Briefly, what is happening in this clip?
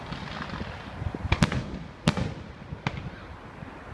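Distant aerial fireworks: a string of about seven sharp shell bursts, each with a trailing echo.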